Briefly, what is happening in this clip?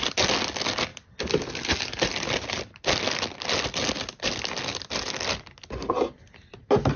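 Plastic bags around model-kit parts runners crinkling and rustling as they are handled, in irregular spells with brief gaps.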